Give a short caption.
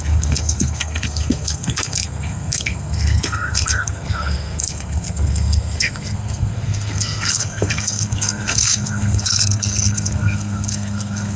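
Irregular light crackling and rustling of dry grass and leaf litter underfoot, with scattered sharp clicks, as a cat and a person walk along a dry dirt path.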